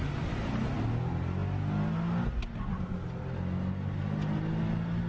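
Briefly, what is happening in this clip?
A Nissan 370Z's V6 engine, heard from inside the cabin, rising and falling in pitch several times as the car is accelerated and shifted through the gears of its manual gearbox. Steady road and cabin rumble sits underneath.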